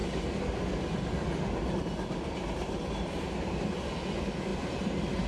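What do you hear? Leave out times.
Freight cars of a mixed manifest train (tank cars, boxcars, covered hoppers) rolling past close by. Steel wheels on the rails make a steady, loud rumble with a clickety-clack rhythm from the wheels passing over rail joints.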